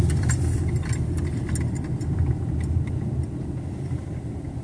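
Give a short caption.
Car cabin noise of a car driving slowly: a steady low road and engine rumble that gradually gets quieter, with scattered light clicks from inside the car.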